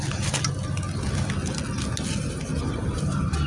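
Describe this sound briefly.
Lumps of dry white cement crumbling in bare hands: faint gritty crackling and pattering of falling grains, with a few sharp cracks as pieces break.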